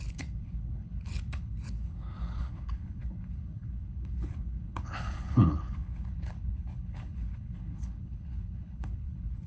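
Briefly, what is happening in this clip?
Glossy trading cards being handled one at a time: a scatter of small clicks and snaps as the sticking cards are separated and flipped.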